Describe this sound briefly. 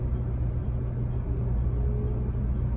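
JR Kyushu 783 series electric train running, heard from the cab: a steady low rumble of wheels on rail, with a faint whine that slowly rises in pitch through most of the stretch.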